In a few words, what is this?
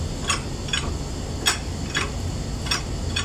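hydraulic hand pump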